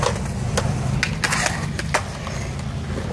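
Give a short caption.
Skateboard riding on a concrete skatepark bowl.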